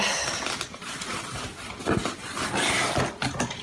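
Packing tape being picked at and peeled from a cardboard box: rasping, rustling scrapes with a few light knocks, the loudest rasp about three seconds in.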